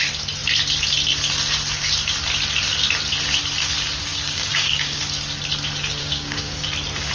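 Chopped onions sizzling in hot mustard oil in a steel kadhai, a dense steady crackle of small spits and pops, at the start of frying them until brown.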